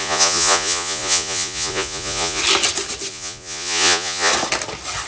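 A stiff diamond painting canvas being rolled backwards by hand to flatten it, its plastic cover film crinkling and crackling irregularly, thinning out near the end.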